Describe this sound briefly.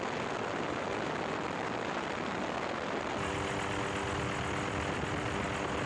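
Helicopter in flight: steady engine and rotor noise. Its tone changes abruptly several times.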